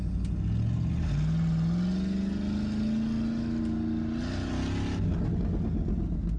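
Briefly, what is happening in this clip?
1988 Ford F-250 pickup's engine heard from inside the cab, revving as the truck accelerates through snow.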